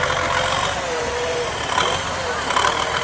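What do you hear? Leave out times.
Off-road 4x4's engine revving up and down under load as it crawls over rocks.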